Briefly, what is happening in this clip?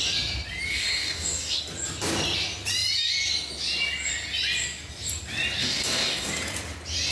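Many Yorkshire canaries chirping without pause.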